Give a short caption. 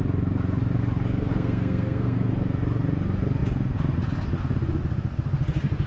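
Yamaha XSR155's single-cylinder engine running under way.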